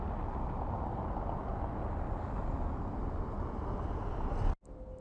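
Outdoor city ambience: a steady rush of traffic-like noise with a low rumble underneath. It cuts off abruptly near the end, and a quieter stretch with a steady hum follows.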